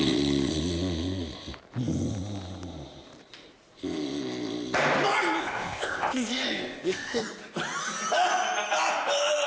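A man snoring loudly in deep, drawn-out stage snores, three in a row. About four and a half seconds in he wakes into voiced exclamations and speech.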